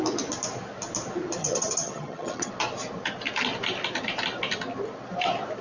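Computer keyboard being typed on in quick, irregular runs of keystrokes, with one louder click right at the start.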